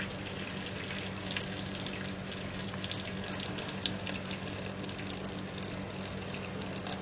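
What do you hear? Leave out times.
Dashi broth poured from a pot through a cloth-lined strainer, splashing into the pot below.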